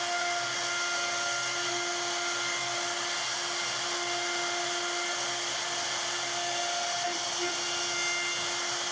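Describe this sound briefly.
CNC router spindle running with a steady high whine while its bit carves a relief pattern into a wooden panel, over a continuous hiss of cutting.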